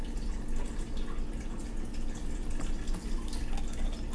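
Agave syrup pouring from a bottle into a plastic blender jar: a faint liquid trickle and drip, with a few light clicks near the end as the bottle is handled.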